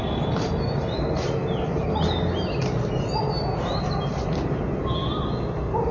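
Footsteps crunching on dry fallen leaves, with small birds chirping and giving quick whistles, over a steady low rumble.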